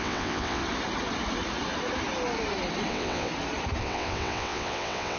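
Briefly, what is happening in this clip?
Water from a small waterfall cascading over rock ledges into a pool: a steady rushing and splashing.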